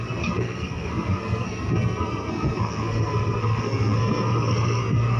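Passenger train rolling slowly, heard from a coach window: a few irregular wheel clacks over rail joints over a steady low hum that grows louder toward the end.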